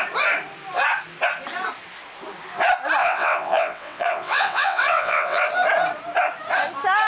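Dogs barking and yipping in quick short calls, with a wavering whine near the end.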